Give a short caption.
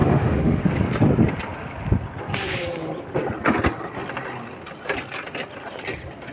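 Wind buffeting the microphone of a moving motorcycle, mixed with engine and road rumble and a few knocks.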